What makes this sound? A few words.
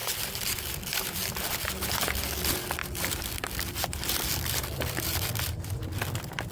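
rustling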